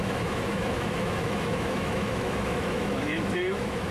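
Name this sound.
jet engine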